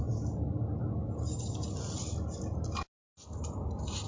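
Steady low background hum with soft rubbing and handling noises as fingers work a new driveshaft oil seal into the gearbox housing. The sound drops out completely for a moment about three seconds in.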